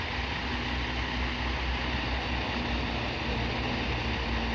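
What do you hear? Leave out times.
Moka 14 series diesel railcar running with its engine idling at a station.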